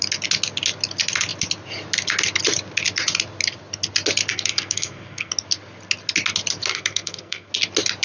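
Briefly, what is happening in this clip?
Fast typing on an Apple keyboard: a dense run of light key clicks.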